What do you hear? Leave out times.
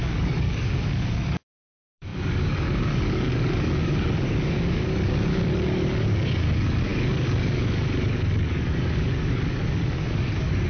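Motor scooter riding in dense motorbike and car traffic: steady engine and road noise with a strong low rumble.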